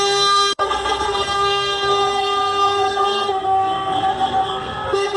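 Truck air horns held in one long, steady, loud note, with a brief break about half a second in and a small step in pitch near the end as the horn sound shifts.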